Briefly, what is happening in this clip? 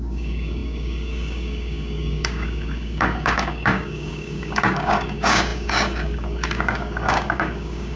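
Sunglasses being handled on a laminate countertop.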